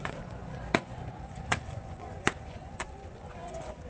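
A series of six sharp knocks, roughly one every three quarters of a second and unevenly spaced, over a steady low rumble.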